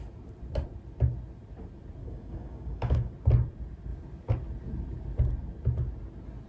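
Red silicone spatula working thick cake batter in a glass bowl: faint soft knocks and plops at uneven intervals as the spatula lifts and drops the batter and touches the bowl.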